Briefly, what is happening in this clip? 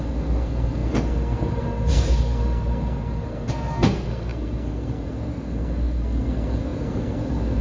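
Press brake running with a steady low hum.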